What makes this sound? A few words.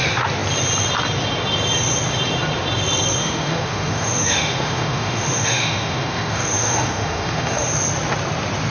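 insects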